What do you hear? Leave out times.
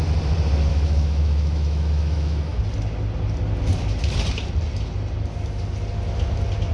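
Scania N230UD double-decker bus under way, heard from inside the top deck: a steady low drone from its five-cylinder diesel engine and drivetrain, mixed with road noise.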